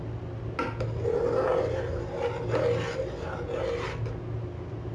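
A metal spoon stirring and scraping around an aluminium saucepan of milk and vermicelli, in repeated strokes about two a second, after a sharp tap about a second in.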